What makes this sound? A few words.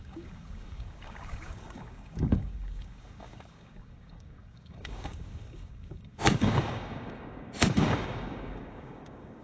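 shotgun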